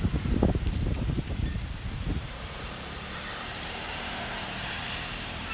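Wind buffeting the microphone in loud, uneven gusts, dropping off about two seconds in to a steadier, quieter outdoor rumble.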